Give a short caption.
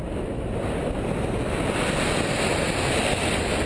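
Airflow rushing over the camera microphone of a paraglider in flight.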